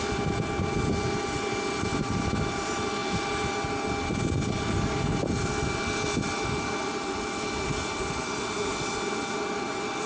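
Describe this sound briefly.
Steady whine of a small jet turbine on a parked Cessna Citation Latitude, several fixed pitches held level, over an uneven low rumble that swells briefly a few times.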